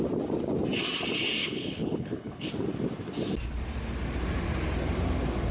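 Vehicle noise heard from on board: a rough rumble with a burst of hissing about half a second in. It changes abruptly to a steady deep drone with a thin high whine over it.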